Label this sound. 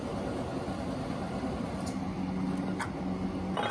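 machine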